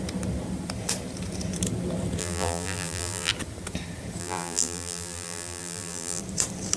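Small plastic Lego pieces clicking and tapping as they are handled over a baseplate: about five sharp clicks, the loudest about half a second in and near the end.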